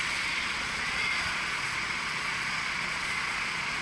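Steady engine drone with a hiss, unchanging in level.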